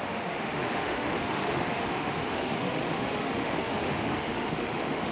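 Waterfall rushing down a rock face, heard close up: a steady, even rush of water.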